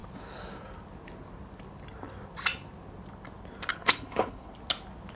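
Close-up eating sounds: wet mouth smacks and chewing as fufu and meat in ogbono soup are eaten by hand. There are a few short, sharp smacks in the second half.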